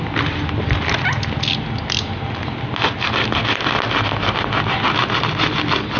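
Plastic mailer bag crinkling and crackling as hands handle and squeeze it, the crackles getting dense from about two and a half seconds in. Steady rain hiss underneath.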